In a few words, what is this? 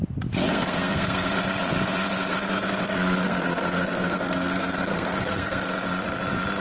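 nitro engine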